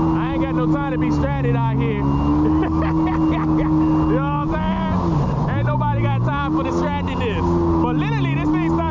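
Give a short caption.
Jet ski engine running hard over the sea, its pitch repeatedly dropping and climbing again as the throttle is eased and opened over the waves, with wind and water rush.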